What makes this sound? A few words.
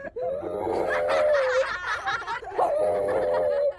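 dog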